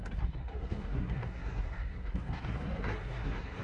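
Four-wheel drive moving slowly over rough ground through long grass, heard from inside the cab: a steady low engine rumble with scattered knocks and rattles as it bumps along.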